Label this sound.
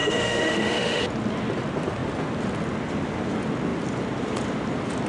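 subway train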